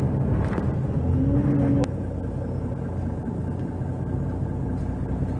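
Engine of a 2005 Mercedes-Benz O530 Citaro city bus with Voith automatic gearbox, heard from inside the passenger cabin as the bus slows to a stop. A short rising whine ends with a click about two seconds in, and the engine note drops to a quieter, steady idle.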